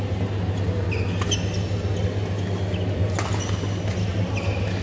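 Badminton rackets striking a shuttlecock: two sharp hits about two seconds apart, over a steady low hum.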